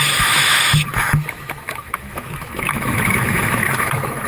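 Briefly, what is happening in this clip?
Scuba breathing through a regulator, heard underwater through a camera housing.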